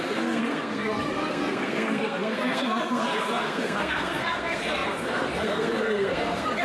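Many people talking over one another: crowd chatter, with no single voice standing out.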